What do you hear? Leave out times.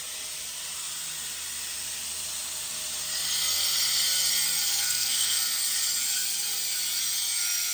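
Electric angle grinder cutting into a broken ceramic floor tile to remove it for repair.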